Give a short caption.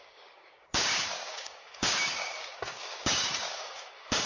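Springfield Armory 1911 pistol in 9mm firing a steady string.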